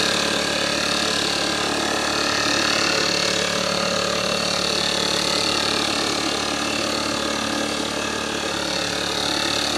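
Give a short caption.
Two-stroke engine of a backpack mist blower running steadily at a constant pitch, blowing fertilizer granules out through its hose.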